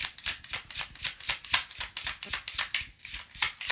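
A deck of tarot cards being shuffled by hand, cards stroking against each other in a quick, even rhythm of about five strokes a second.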